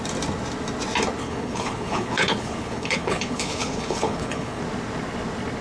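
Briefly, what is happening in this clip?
A hand working flour and warm water into dough in a glass mixing bowl.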